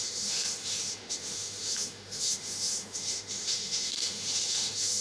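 A sheet of gift paper rustling and scraping as hands fold it over and press a crease, in short, irregular scratchy rustles. A faint steady hum runs underneath.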